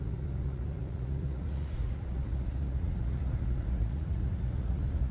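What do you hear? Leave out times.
Steady low rumble of a moving vehicle's engine and tyres, heard from inside the cabin.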